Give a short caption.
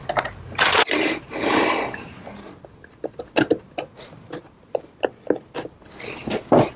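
Hands working small metal parts and wiring at a chainsaw's ignition points housing: scattered light clicks, taps and rustles, with a few sharper metallic knocks.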